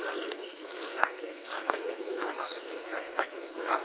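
Steady high-pitched trill of insects in a rice field, with faint soft footsteps brushing through grass on a paddy bund.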